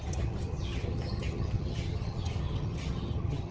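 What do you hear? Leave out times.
Birds chirping: many short high tweets throughout.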